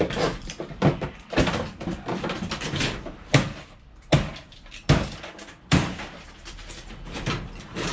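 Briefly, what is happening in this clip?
The sheet-metal casing of a scrap white-goods appliance being struck again and again to break it open and get at its electric motor.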